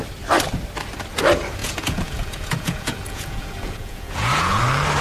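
Film soundtrack: a few sharp impacts, then a car engine revving up and accelerating from about four seconds in, its pitch rising.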